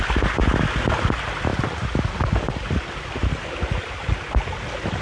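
Running water trickling steadily, with scattered sharp clicks and taps: a quick cluster at the start and a strong single click a little past the middle.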